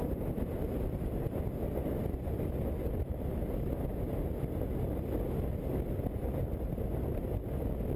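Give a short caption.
1984 BMW R100RS air-cooled flat-twin running steadily at highway cruising speed, its drone mixed with a deep, even rush of wind.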